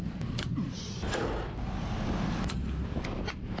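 Curtainsider trailer's metal curtain buckles being hooked under the rail and snapped shut by hand: about five sharp clicks spread over a few seconds, over a steady low rumble.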